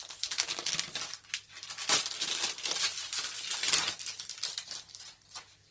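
Clear plastic shrink-wrap being peeled and crinkled off a CD jewel case: a dense, irregular crackling rustle that stops shortly before the end.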